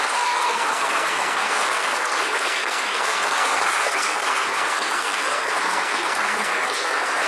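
A large crowd of children and adults applauding, with steady, dense clapping.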